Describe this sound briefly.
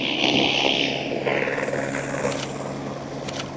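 Helicopter coming in to land.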